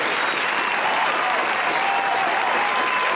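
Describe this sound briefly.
Large audience clapping steadily.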